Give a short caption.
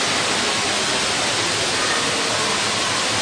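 Steady, even hiss of background noise in an indoor exhibit hall, with faint distant voices now and then.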